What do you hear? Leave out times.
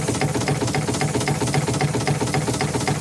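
Steam launch's steam engine running steadily with a fast, even beat.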